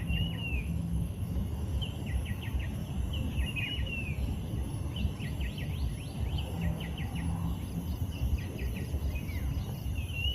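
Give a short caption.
Riverside ambience.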